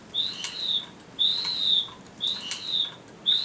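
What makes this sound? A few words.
toy whistle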